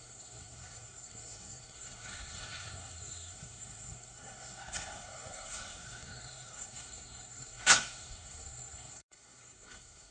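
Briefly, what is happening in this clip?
Insects chirring steadily in the background, broken by a few sharp knocks.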